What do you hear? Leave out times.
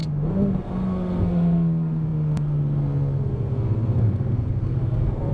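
Ferrari F355's 3.5-litre V8 heard from inside the cabin under hard driving. Its note dips with a couple of quick rev blips.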